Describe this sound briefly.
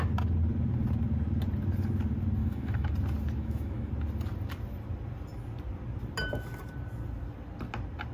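Hands fitting the plastic top cover onto a Husqvarna 371 XP chainsaw.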